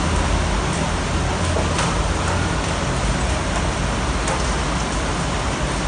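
Steady city rain: an even hiss of falling rain with scattered drops ticking sharply on hard surfaces, over a steady low rumble.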